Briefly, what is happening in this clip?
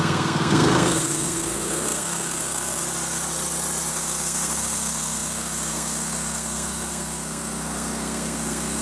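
Gas engine of a portable band sawmill running steadily as the blade saws through an eastern white cedar log.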